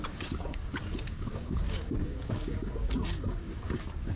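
A hydrothermal vent gurgling and bubbling: irregular low glugs over a steady low rumble.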